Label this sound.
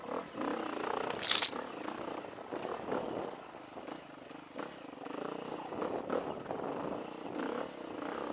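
dirt bike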